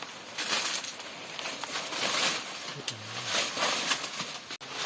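Dry palmyra palm fronds rustling and scraping in quick, irregular bursts.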